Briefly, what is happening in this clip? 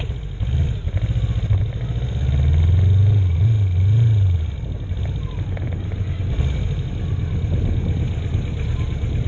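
1981 Yamaha XS400 parallel-twin motorcycle engine ticking over at a stop.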